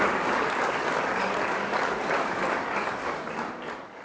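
Applause: dense, many-handed clapping that fades away over the last second and then stops.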